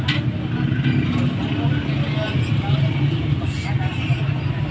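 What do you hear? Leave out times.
A motorcycle engine idling steadily with a low hum.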